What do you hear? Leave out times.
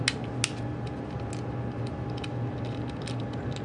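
Small clicks and taps of a laptop hard drive being handled and its small Torx mounting screws being unscrewed, with a few sharper clicks, over a steady low hum.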